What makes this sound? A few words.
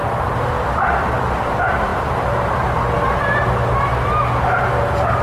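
animal call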